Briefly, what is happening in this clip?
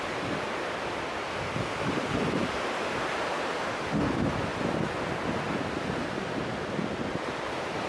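Small ocean waves breaking and washing up a beach: a steady surf hiss that swells and eases, with wind buffeting the microphone in a few low thumps.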